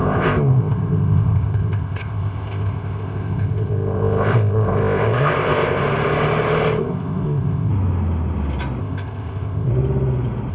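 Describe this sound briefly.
Subaru Levorg Layback's turbocharged CB18 flat-four with unequal-length headers, heard at the tailpipe of an STI performance muffler while the car is driven. The exhaust note rises and falls in pitch through several accelerations and lift-offs.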